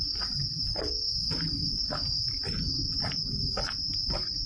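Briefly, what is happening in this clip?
A steady, high-pitched chorus of night-singing insects runs throughout.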